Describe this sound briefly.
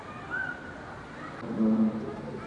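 Children's voices in a large prayer hall.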